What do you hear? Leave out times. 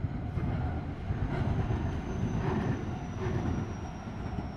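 Two-car JR West electric train passing close by.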